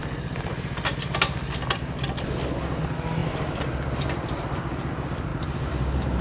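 A pit bike's YX 160cc single-cylinder four-stroke engine idling steadily while stopped. A few light clicks come in the first two seconds.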